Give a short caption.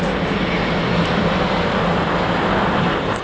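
Airbus A350 on final approach with gear down.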